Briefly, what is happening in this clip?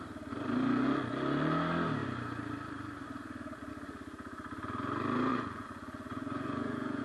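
Kawasaki Brute Force 300 ATV's single-cylinder four-stroke engine running while being ridden. The revs rise and fall with the throttle several times.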